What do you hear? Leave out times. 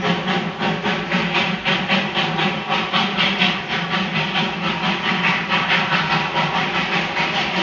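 Darjeeling Himalayan Railway steam locomotive working, its exhaust chuffing in rapid, regular beats over a steady steam hiss.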